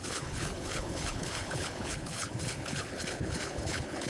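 Wet sand and debris rattling in a metal sand scoop, shaken quickly and repeatedly to sift out a find, about four to five shakes a second. A heavy wind rumble on the microphone runs underneath.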